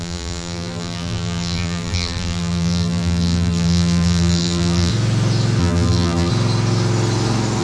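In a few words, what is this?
ambient hum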